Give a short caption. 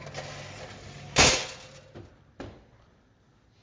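An aluminium baking tray of empty glass jars being put into an oven, with jars clinking and a low hum.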